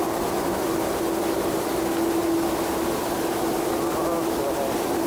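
Boeing 787-8's jet engines idling as the airliner taxis onto the runway: a steady, even whine over a low rush of noise.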